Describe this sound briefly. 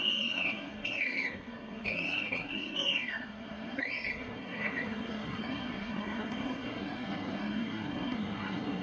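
Kobelco mini excavator's diesel engine running steadily while the machine works its hydraulics.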